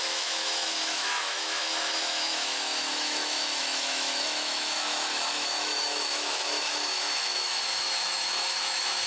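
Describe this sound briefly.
Hand-held power tool spinning a paint-stripping wheel (wheel brush) against a steel trunk lid, grinding old paint and primer off to bare metal. It gives a steady high-pitched whine over the rasp of the wheel scrubbing the panel, varying slightly as it is pressed and moved.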